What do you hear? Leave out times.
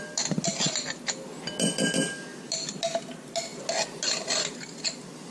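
Metal spoon scraping and clinking inside a small glass jar of pesto sauce, knocking the pesto out into a glass bowl. The glassy clinks come in repeated clusters, each with a short ring.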